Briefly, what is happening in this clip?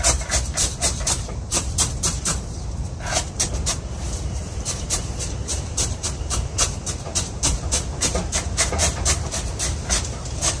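Bamboo chopstick scraping and jabbing potting soil down around the roots in a bonsai pot.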